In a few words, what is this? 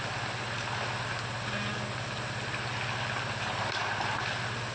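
car engine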